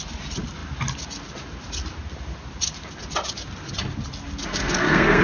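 Light, scattered clicks and taps of hands handling a spice shaker and seasoned fish on a wooden cutting board. About four and a half seconds in, a steady hiss rises from the lit gas camp stove and its pan of melted butter.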